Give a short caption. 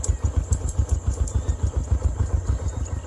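Motorcycle engine running as the bike is ridden along, a dense rapid low pulsing.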